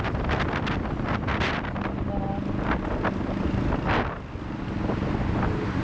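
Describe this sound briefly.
Riding noise from a group of motorcycles in traffic: wind buffets the microphone in gusts over a steady engine drone.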